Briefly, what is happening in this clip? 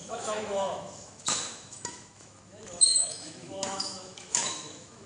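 Court shoes squeaking and footfalls thudding on an indoor badminton court floor during shadow footwork runs: irregular sharp stamps of lunges and recoveries, echoing in a large hall.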